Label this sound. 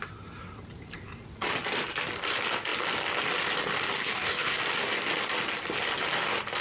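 chip bag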